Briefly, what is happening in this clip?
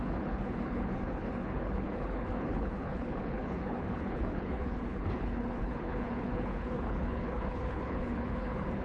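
Running noise of an 81-740.1 Rusich metro train heard from inside the passenger car in a tunnel: a steady rumble of wheels and running gear.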